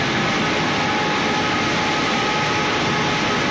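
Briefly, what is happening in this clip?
Wood pellet production machinery running steadily: loud, even mechanical noise with several steady tones.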